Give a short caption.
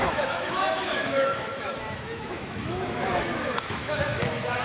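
Basketball dribbled on a hardwood gym floor under continuous spectator chatter and shouting.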